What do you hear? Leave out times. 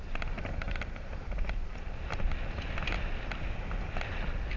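Wind buffeting the microphone of a camera riding on a moving bicycle, a steady low rumble, with scattered light clicks and rattles from the bike rolling over paving stones.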